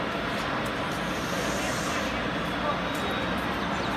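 TRA EMU500 commuter train pulling slowly into a station platform, a steady low rumble of its motors and wheels.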